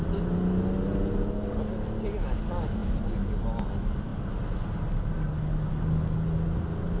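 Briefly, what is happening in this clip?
BMW F80 M3 Competition's twin-turbo inline-six heard from inside the cabin on track, pulling hard.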